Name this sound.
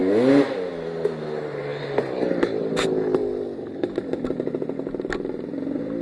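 ATV engine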